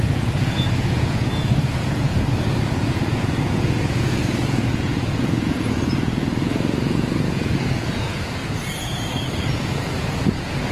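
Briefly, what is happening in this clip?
Street traffic on a city road: motorcycles and cars passing, making a steady low rumble.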